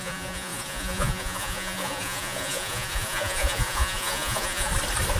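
A small stream of rainwater running through the gorge bed: a steady rush of water that stops suddenly near the end.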